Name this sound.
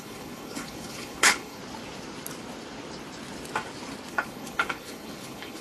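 knife on plate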